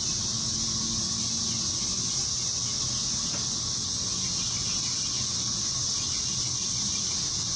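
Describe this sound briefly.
Steady, high-pitched drone of a chorus of insects, unbroken and even in level.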